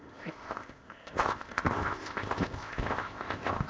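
Footsteps of a person walking, beginning about one and a half seconds in as a run of irregular, sharp steps.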